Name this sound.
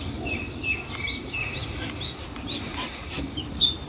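bird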